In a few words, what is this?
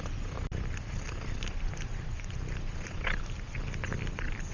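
cat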